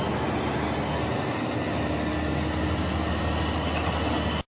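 Hydraulic excavator's diesel engine running steadily, then cut off suddenly near the end.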